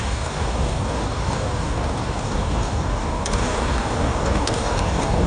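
Steady patter of rain with a low rumble beneath it, cut by a few sharp ticks in the second half. Toward the end a hooked hane (young Japanese sea bass) thrashes and splashes at the surface.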